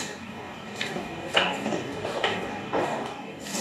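Close-miked eating: wet chewing and mouth noises with about six short, sharp clicks and knocks, some like a plate being touched.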